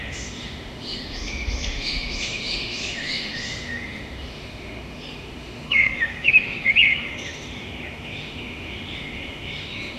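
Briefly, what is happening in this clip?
Songbirds singing.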